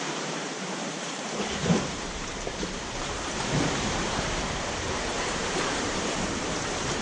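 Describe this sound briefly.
Sea water surging and sloshing inside a sea cave around a kayak, a steady rushing noise with a few louder splashes.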